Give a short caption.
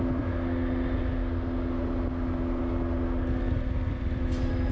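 Motorcycle cruising at a steady highway speed, heard through its onboard camera: a steady engine drone under heavy low wind rumble.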